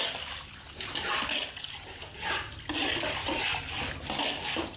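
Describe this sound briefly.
Muddy floodwater being bailed off a concrete floor by hand.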